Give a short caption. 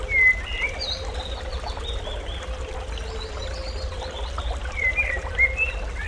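Small birds chirping and trilling over a steady hiss.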